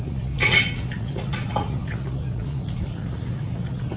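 Knife and fork scraping and clinking on a plate while food is cut, loudest about half a second in, then a few lighter clicks. A steady low hum runs underneath.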